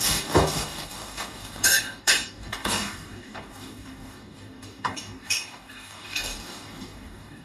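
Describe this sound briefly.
Table knives and cutlery clinking and scraping on china plates as bread rolls are cut and buttered.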